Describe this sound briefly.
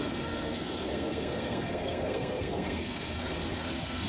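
Union Pacific covered hopper cars of a freight train rolling past close by: a loud, steady rumble and rattle of the cars' wheels on the rails.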